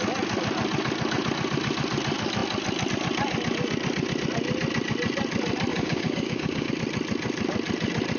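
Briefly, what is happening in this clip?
Small single-cylinder engine of a sugarcane-juice roller crusher running steadily with a rapid, even beat, driving the crushing rollers as cane stalks are fed through.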